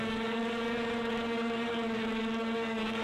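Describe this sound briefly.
Small 250 mm quadcopter's electric motors and propellers buzzing loudly at a steady pitch while hovering.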